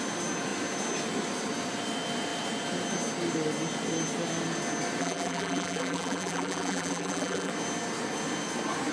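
Heidelberg SORMZ sheet-fed offset press running, a steady machine whir with a faint high whine held throughout.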